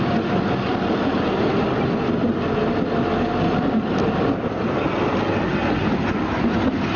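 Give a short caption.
Street traffic.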